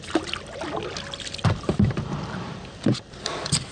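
Oars working an inflatable rowing boat: a few rowing strokes with sharp knocks, the loudest two about two and three seconds in, among fainter clicks and splashes.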